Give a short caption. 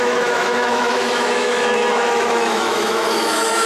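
Micro mod race car engines running on a dirt oval, their pitch rising and falling gently as the cars lap the track.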